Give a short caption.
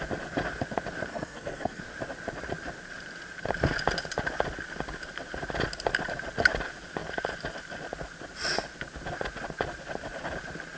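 Mountain bike ridden over a forest trail: tyres on dirt and the bike rattling and knocking over bumps.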